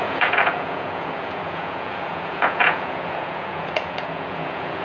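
Small kitchen handling noises: two pairs of brief rasping scrapes, then two light clicks near the end, over a steady low hum.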